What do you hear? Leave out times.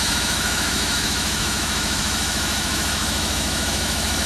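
Vertical band sawmill running steadily while a waru log is pushed through its blade, sawing it along its length.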